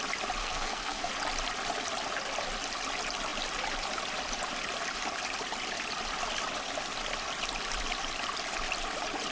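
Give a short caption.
Small pump-fed tabletop cascade fountain running: water spilling from spouts down stepped tiers into shallow pools, a steady trickling splash with small drips throughout.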